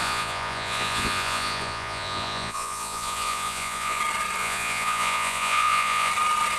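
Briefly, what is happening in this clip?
Bench-mounted circular table saw ripping a teak board lengthwise: a steady high whine from the spinning blade under the hiss of the cut.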